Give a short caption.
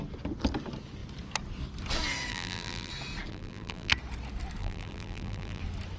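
Baitcasting fishing reel: a few sharp clicks.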